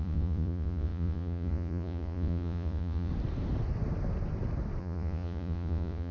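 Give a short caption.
Loud, steady wind rushing over the camera's microphone from the airflow of a tandem paraglider in flight.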